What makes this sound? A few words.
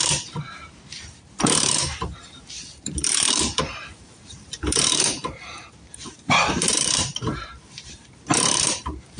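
ratchet wrench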